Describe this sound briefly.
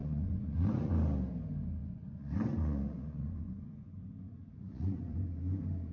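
1957 Chevrolet panel truck's 383 V8 with side exhaust pipes, revved in a string of about ten quick blips, each rising and falling back.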